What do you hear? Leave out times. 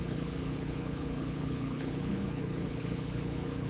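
A steady, unchanging hum of running machinery, holding several constant low tones.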